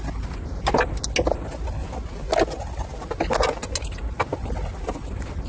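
Irregular clicks and rattles of plastic wiring connectors and the cable harness being handled and plugged in behind a car's dashboard display, over a low steady hum.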